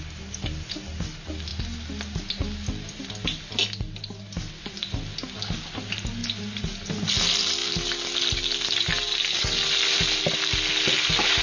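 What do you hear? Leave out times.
Onions and garlic frying in oil in an aluminium wok, with light clicks of stirring.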